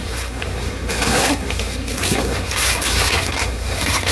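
Paper and cardboard packing rustling and crinkling as hands rummage through a shipping box, in irregular handfuls with a louder crinkle near the end, over a steady low hum.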